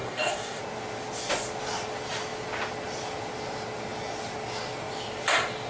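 Small clicks and smacks of a baby being spoon-fed rice cereal, a few soft ones in the first three seconds and one sharper click about five and a half seconds in, over a faint steady hum.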